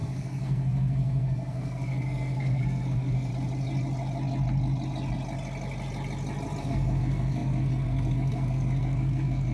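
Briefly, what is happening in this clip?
1967 Pontiac Firebird's 326 V8 idling steadily, heard largely from the tailpipe.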